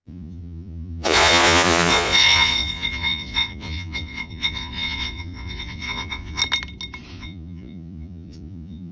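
Crinkling of plastic packaging, then a run of light clicks and clinks of small hard plastic toy pieces with a faint ring, dying away near the end.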